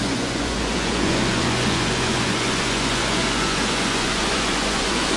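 Waterfall rushing over a wide rock ledge: a steady hiss of falling water.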